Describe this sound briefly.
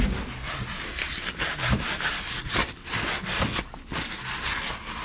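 Crumpled paper towel rubbing and wiping against an oil filter, a steady rustle broken by many short clicks and knocks from handling.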